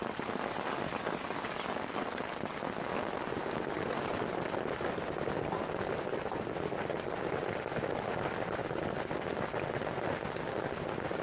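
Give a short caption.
Steady rain falling, with many small sharp drop hits.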